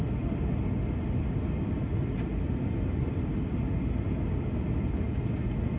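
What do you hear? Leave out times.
Steady in-flight cabin noise of an Airbus A321 airliner: a constant rumble and rush of engines and airflow.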